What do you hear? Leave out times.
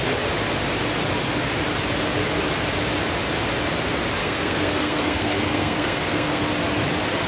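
Tall indoor waterfall, sheets of water running down a multi-storey wall, making a steady, even rushing hiss.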